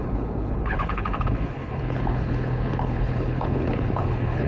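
BMW S1000RR's 999 cc inline-four engine running steadily at low road speed. A brief rapid rattling buzz comes about a second in, and a few short high chirps follow.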